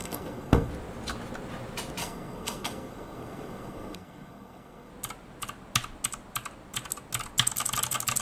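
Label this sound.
mechanical keyboard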